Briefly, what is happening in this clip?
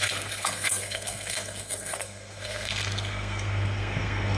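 Fresh orecchiette in a thick sauce being stirred and tossed in a nonstick frying pan.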